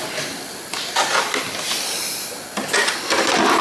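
Plastic RC rally car body shell being handled and set down onto its chassis: a few faint knocks and scrapes, busier in the last second.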